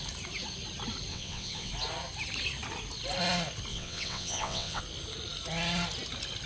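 Backyard poultry calling: a few short pitched calls around two, three and a half and six seconds in, over a steady background of small chirps and clucks.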